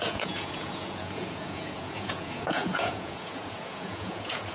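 Metal spoon clinking and scraping against a stainless-steel bowl while scooping soft dough: a few sharp clinks, the loudest two about three seconds in.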